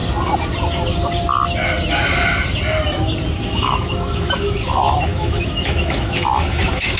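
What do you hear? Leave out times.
A flock of hens and roosters clucking softly while feeding at a grain feeder, with scattered short calls.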